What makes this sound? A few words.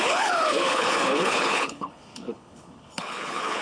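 gas torch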